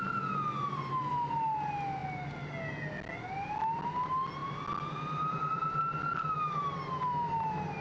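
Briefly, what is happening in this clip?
Police car siren heard from inside the car while it drives fast.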